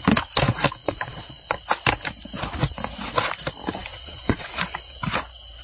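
Footsteps crunching on dry twigs and leaf litter, an uneven run of sharp crackling steps. Behind them is a faint, steady high drone of night insects.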